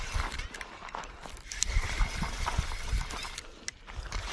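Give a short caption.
Spinning reel cranked steadily while fighting a hooked striped bass, with a run of small clicks and clatter from the reel and the rod being handled, over a low rumble of wind and handling noise on the body-worn microphone.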